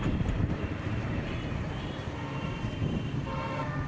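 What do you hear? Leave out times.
Busy street traffic heard from an open e-rickshaw riding through town: steady engine and road noise with several short vehicle horn toots.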